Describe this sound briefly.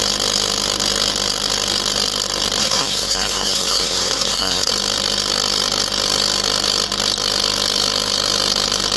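Atmospheric plasma module on a small CNC running, fed by its small internal air pump: a steady hum with a hiss.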